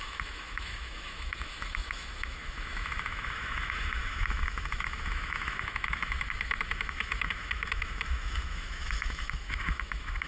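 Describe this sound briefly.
Alpine skis sliding over packed snow, heard muffled through the GoPro's waterproof housing.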